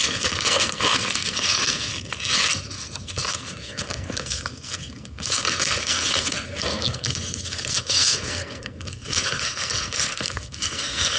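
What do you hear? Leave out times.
Sheet of origami paper rustling and crinkling as hands fold and crease it, in short irregular rustles with brief pauses.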